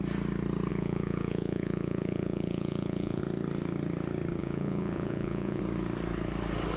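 A motor vehicle engine running steadily over wind and road noise while riding.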